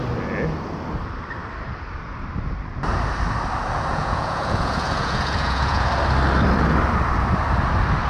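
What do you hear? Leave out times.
Wind rushing over the microphone at riding speed, with road traffic driving past.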